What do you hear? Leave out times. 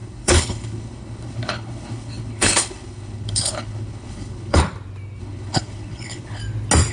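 Steel throwing knives thrown one after another into a target board.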